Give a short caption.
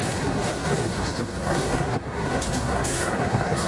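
Norfolk Southern manifest freight train's hopper cars and boxcars rolling past at close range: a steady, loud rumble of steel wheels on rail, with sharp clicks as wheels cross rail joints.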